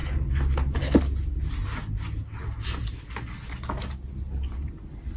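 A low steady hum with a few soft clicks and rustles of handling scattered through it, the sharpest about a second in.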